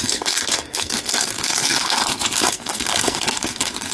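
Plastic foil wrapper of a trading-card pack crinkling as it is handled, a continuous irregular crackle.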